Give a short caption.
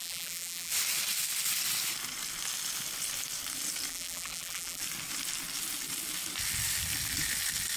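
Ribeye steak and onions sizzling in a hot cast-iron skillet over a campfire, a steady frying hiss.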